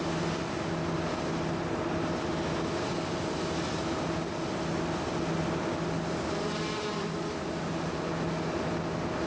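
Ultra-high-pressure water jet blasting paint off steel: a loud, steady hiss of the jet over a steady machine hum.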